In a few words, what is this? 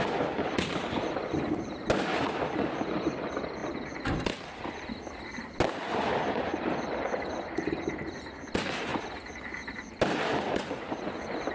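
firework cake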